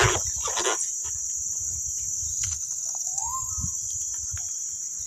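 Steady, high-pitched chorus of insects. A short rustle comes at the start, and a brief swooping call comes about three seconds in.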